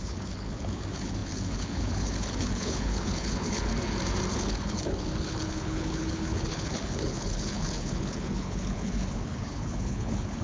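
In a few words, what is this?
electric arc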